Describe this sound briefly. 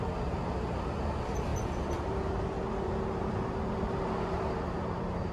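Cabin noise inside a New Flyer Xcelsior XDE60 diesel-electric hybrid articulated bus cruising steadily.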